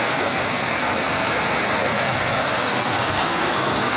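Floodwater rushing fast along a flooded street, a steady noisy rush of water.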